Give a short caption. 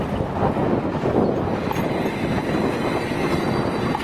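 A three-section low-floor articulated tram moving off and passing close by: its wheels rumble on the rails.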